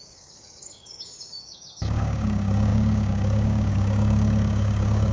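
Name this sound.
engine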